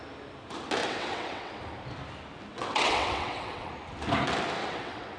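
Squash ball struck by rackets and smacking off the court walls in a rally: sharp cracks about half a second in, a louder double crack about two and a half seconds in, and another about four seconds in, each echoing in the enclosed court.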